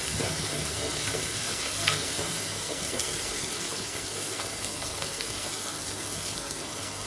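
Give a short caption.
Sliced onions sizzling in hot oil in a clay pot while a wooden spatula stirs them, with a couple of light knocks. The sizzle grows slowly quieter.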